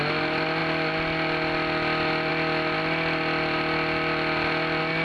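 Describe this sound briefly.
Small two-stroke brush cutter engine, a 23cc Zenoah Komatsu unit under a Ryobi label, held at full throttle.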